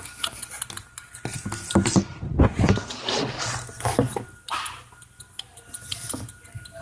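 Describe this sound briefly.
Handling noise from a phone being moved around in the hand.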